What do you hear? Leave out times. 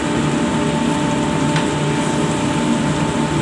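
A metal spoon stirring beef stew and vegetables in a stainless steel frying pan.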